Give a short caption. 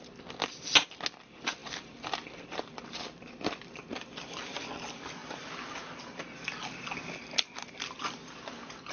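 Crispy battered fried chicken being bitten and chewed close to the microphone: repeated sharp crunches of the fried coating, with chewing between them.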